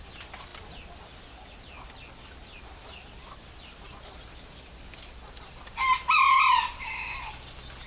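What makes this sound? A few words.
rooster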